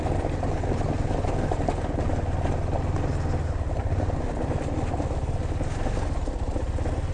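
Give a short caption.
KTM 390 Duke's single-cylinder engine running as the motorcycle is ridden, steady and loud, with a heavy low rumble.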